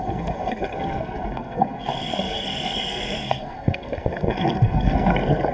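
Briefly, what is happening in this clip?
Scuba diver breathing through a regulator underwater, heard in a muffled way.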